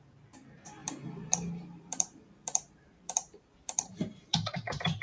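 Computer keyboard and mouse clicking: single clicks about every half second, then a quick run of keystrokes over the last second or so.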